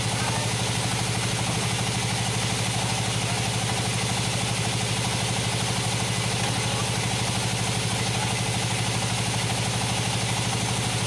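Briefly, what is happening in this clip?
Sawmill's stationary engine running steadily at idle, with a fast, even low chug.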